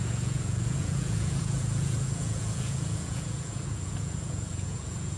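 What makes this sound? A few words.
vehicle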